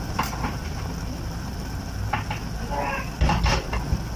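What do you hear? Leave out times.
A few sharp knocks and clatters over a faint steady hiss.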